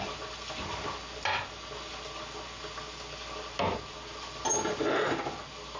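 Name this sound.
garden rake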